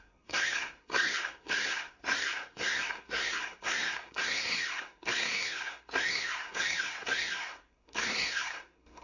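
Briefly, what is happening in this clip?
KitchenAid 5-cup food chopper pulsing a load of red onion.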